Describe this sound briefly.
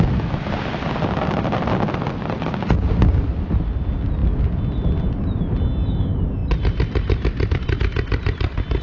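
Aerial fireworks display: a dense barrage of shell bursts and crackle.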